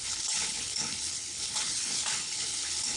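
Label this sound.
stirring pan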